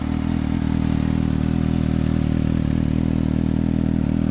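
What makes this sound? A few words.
motorcycle engine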